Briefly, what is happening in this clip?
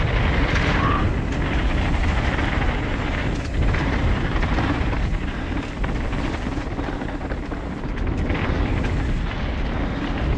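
Mountain bike descending dirt singletrack, heard from a helmet-mounted camera: a steady rush of tyre noise on dirt and gravel under heavy wind rumble on the microphone, with a few sharp knocks and rattles as the bike hits bumps.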